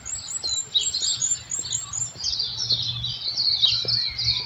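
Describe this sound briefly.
Several birds singing and chirping at once.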